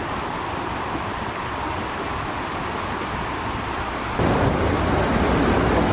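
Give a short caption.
Water rushing down a wide open tube-slide flume, a steady hiss and churn.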